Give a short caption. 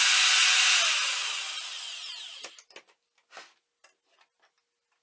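Clicks and knocks as a metal tube is handled and clamped in a pipe vise.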